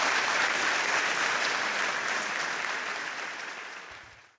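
Audience applause: a crowd clapping steadily, dying away over the last second or so and then cutting off abruptly.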